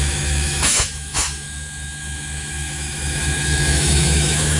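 Air-conditioner rotary compressor running unloaded, driven by an inverter board, a steady electric hum, with its discharge tube plugged by a finger to load it. About a second in, air spits out of the tube twice in short hisses, and over the last few seconds the hum grows louder as the compressor works against the pressure.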